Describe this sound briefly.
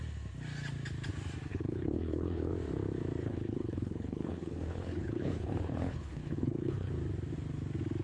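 Honda CRF150L's single-cylinder four-stroke engine running at low revs, the revs rising and falling over and over as the dirt bike is worked over a rutted, rocky trail.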